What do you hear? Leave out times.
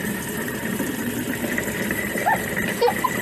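Kitchen tap running steadily into a stainless steel sink while hands scrub shampoo through wet dreadlocks.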